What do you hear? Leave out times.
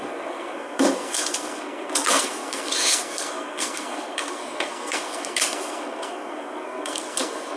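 Irregular clicks and knocks of a plastic DVD case and its disc being handled, over a steady hiss.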